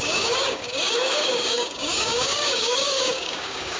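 Cake Kalk INK electric motocross bike's electric motor whining, its pitch rising and falling repeatedly as the throttle is worked. Under it is a steady hiss of the tyres on loose dirt and leaves.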